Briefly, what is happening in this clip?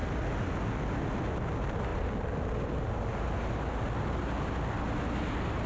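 Steady rush of wind over a helmet-mounted camera at riding speed, with the Kawasaki Ninja 300's parallel-twin engine heard under it, its pitch rising and shifting as the rider accelerates and changes gear.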